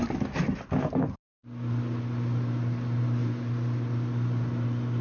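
A few sharp knocks and handling sounds, then after a brief cut-out a steady low electric hum of a motor-driven appliance.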